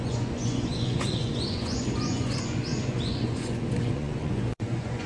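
A songbird singing a run of six or seven short rising notes, about three a second, over steady low outdoor background noise.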